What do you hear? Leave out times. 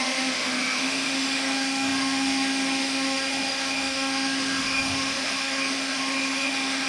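Electric grooming machine run over a horse's coat.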